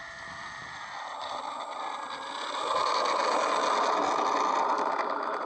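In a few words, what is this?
model airplane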